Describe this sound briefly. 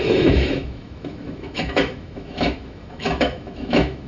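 A screwdriver and hands working on a Tecumseh HSK70 engine's sheet-metal heat box.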